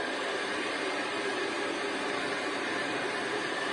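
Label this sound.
hair dryer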